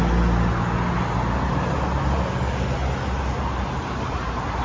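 A vehicle engine idling steadily with a low hum.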